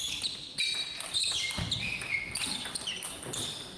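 Table tennis rally: the ball clicking off bats and table again and again, with rubber-soled shoes squeaking sharply on the hall floor, all echoing in a large sports hall.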